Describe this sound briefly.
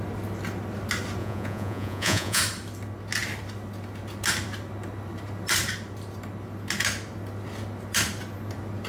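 Kitchen knife chopping on a cutting board.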